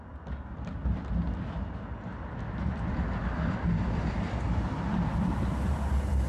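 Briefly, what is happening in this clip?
Stadler Class 399 Citylink tram-train approaching on street track.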